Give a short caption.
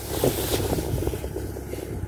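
Low steady rumble of a stopped vehicle's engine running, with scattered small clicks and rattles.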